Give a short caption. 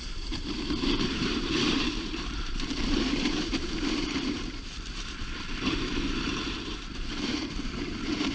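Snowboard sliding and carving over firm groomed snow.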